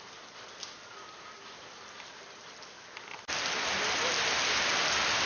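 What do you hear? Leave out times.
Rain falling steadily but faintly.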